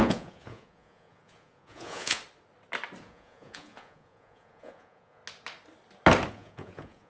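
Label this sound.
water bottle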